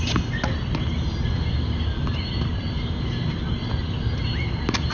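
Tennis rally on a hard court: sharp pops of racket on ball and the ball bouncing, twice within the first second and again twice near the end. Under them a steady high chirring of insects and a low rumble.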